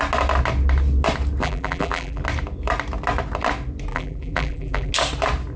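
Plug-in analog timer relay (TDR) being worked loose and pulled out of its socket: a run of irregular plastic clicks and scrapes, loudest a little after five seconds in.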